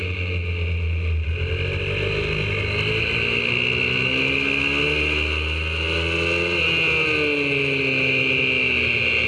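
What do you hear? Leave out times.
YCF 125cc four-stroke single-cylinder pit bike engine heard from on board at speed.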